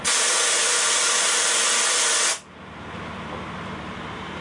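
Compressed-air brake valve in a railway coach wall panel, worked by hand: a loud, even hiss of escaping air starts suddenly, runs for about two seconds and cuts off. A steady low hum continues underneath.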